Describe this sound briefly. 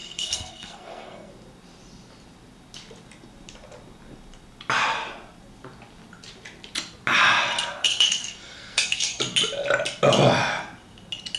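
A metal spoon scraping and clinking inside a small glass jar as chopped raw garlic is spooned out and eaten, in short bursts throughout. Between them come a few louder mouth and throat sounds from eating the garlic.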